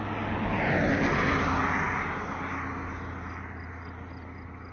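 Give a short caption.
An SUV driving past on an asphalt road.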